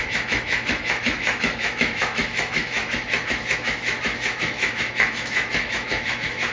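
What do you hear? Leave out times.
Electric flopping fish cat toy running.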